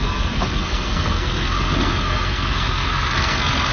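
Truck engine running steadily.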